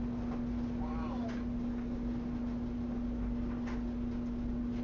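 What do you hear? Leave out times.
A loud, steady machine hum at one constant pitch runs throughout, with a few short clicks over it.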